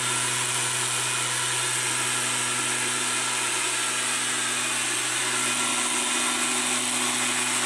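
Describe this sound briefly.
STIHL backpack leaf blower's engine running steadily at working speed, with the steady rush of air from the blower tube.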